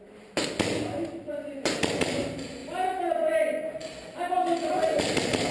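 Several sharp cracks of airsoft guns firing in an exchange, with players' voices shouting between the shots.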